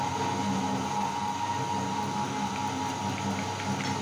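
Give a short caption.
Motorized meat grinder running with a steady hum as it grinds chocolate bars.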